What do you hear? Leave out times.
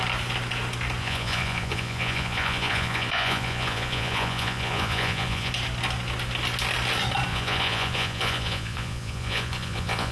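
Small plastic clicks and snaps with soft rustling and crackling as hands pull at the wiring harness and wire clips inside a Technics RS-M275 cassette deck.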